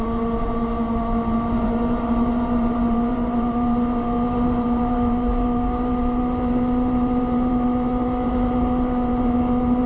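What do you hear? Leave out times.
Kawasaki ZX-25R's 250 cc inline-four engine running at steady high revs while cruising at about 60 km/h, holding one even note.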